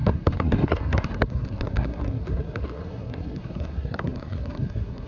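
Blizzard wind buffeting a phone's microphone in a dense low rumble, with irregular sharp crackling clicks over it, thickest in the first second and a half.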